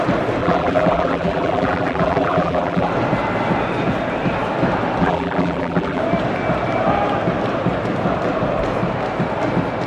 Estádio da Luz Benfica, Portugal - Stadium ambience Benfica - Vitória de Setubal
Soccer match between Sport Lisboa Benfica vs Vítória Futebol Clube
Benfica scores a goal in the final part (1'51'') of the sound.
Recorded from the press tribune
H6 Zoom recorder
XY stereo recording